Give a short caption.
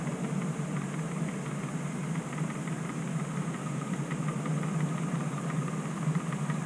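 OO gauge model railway stock running on the track.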